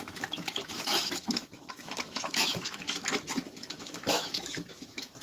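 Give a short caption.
Lambs moving about a straw-littered pen.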